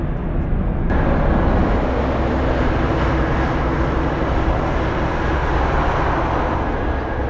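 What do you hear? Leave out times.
Distant jet engines of a departing Airbus A330-300 climbing away.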